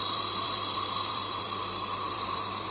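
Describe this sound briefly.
Dental suction hissing steadily as it draws air and fluid from the mouth, over a low steady hum.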